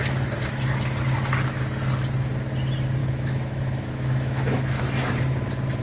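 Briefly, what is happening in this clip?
A motor running with a steady low hum, joined by a few faint knocks.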